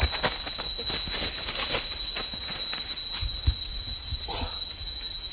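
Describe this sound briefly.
Steady high-pitched drone of insects in tropical forest, with scattered short rustles and knocks in the foreground.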